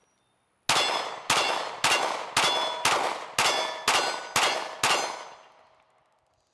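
Smith & Wesson Equalizer 9mm pistol firing nine rapid shots, about two a second, each with a metallic ringing clang; the ring fades out a second or so after the last shot.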